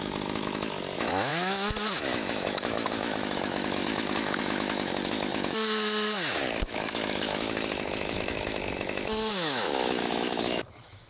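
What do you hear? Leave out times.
Chainsaw cutting through maple trunk wood, its engine revved up and down several times, with a couple of sharp knocks along the way.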